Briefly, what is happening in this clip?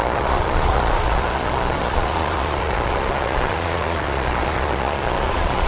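A fishing boat's engine running steadily while under way, under a constant rush of wind and water over choppy waves.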